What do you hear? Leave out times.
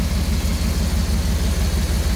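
1969 Chevrolet Corvette's 427 cubic-inch big-block V8 starting up and settling into a steady idle.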